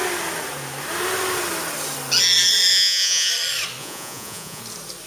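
Wild boar squealing in a tiger's grip: low rising-and-falling grunting calls at first, then one loud, harsh, high squeal lasting about a second and a half from about two seconds in. A vehicle engine idles low underneath.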